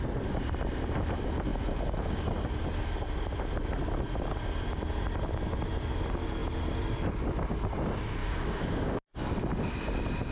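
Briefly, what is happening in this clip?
Motorcycle on the move.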